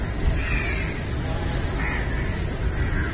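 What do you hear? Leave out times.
A crow cawing, faint.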